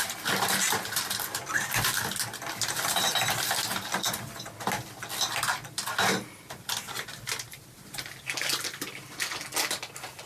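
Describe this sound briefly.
Irregular clicking, tapping and clattering of metal hand tools and faucet parts being handled at a tub-and-shower valve's stems, with a few louder knocks.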